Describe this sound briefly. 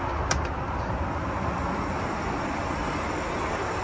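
Steady airliner cabin noise inside an Airbus A380, the even rush of engines and airflow.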